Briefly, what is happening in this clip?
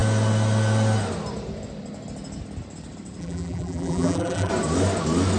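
Small petrol engine of lawn equipment running at a steady high speed.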